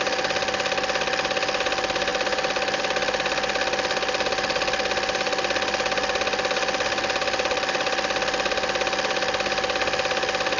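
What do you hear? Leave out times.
Film projector running steadily: a continuous mechanical whirr with constant humming tones.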